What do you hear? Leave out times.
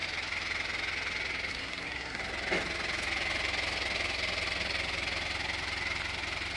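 Fiat 65-90 tractor's diesel engine idling steadily, with a few short sharp knocks scattered through.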